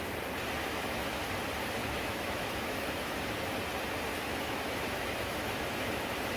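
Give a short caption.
Steady heavy rain falling, an even hiss with no breaks.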